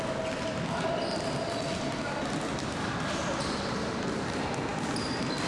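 Basketballs bouncing and thudding on a wooden sports-hall floor, many impacts overlapping into a steady din against a background of children's voices in a large, echoing gym.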